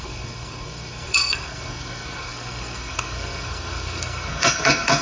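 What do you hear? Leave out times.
Metal measuring spoon clinking against a ceramic bowl and pan as tablespoons of flour are scooped and tipped into the pan.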